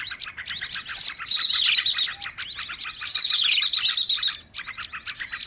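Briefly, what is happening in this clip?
Bird-lure (pikat) recording of small songbirds: a dense chatter of high chirps, rapid trills and quick falling whistles, repeating over and over with only brief breaks.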